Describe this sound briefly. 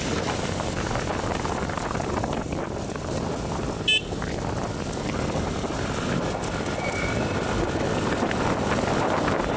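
Wind rushing over the microphone together with road and traffic noise from a vehicle riding along a road.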